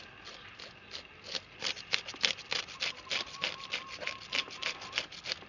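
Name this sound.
fish scaler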